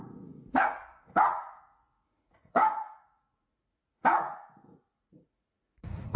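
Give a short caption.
Several dogs barking in turn.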